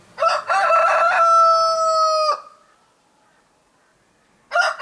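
A rooster crowing twice: each crow is a few short notes followed by a long held note that drops off at the end, the second crow matching the first exactly.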